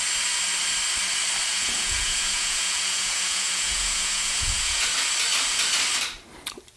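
Small electric motor and gearing of a Mould King 17007 brick-built crane model running steadily as the outrigger supports retract: an even whirring hiss with a faint steady hum and a couple of soft knocks. It cuts off suddenly a little after six seconds in.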